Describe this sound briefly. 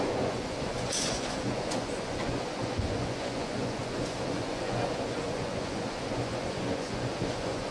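Steady hum and hiss of electric fans running in a large hall.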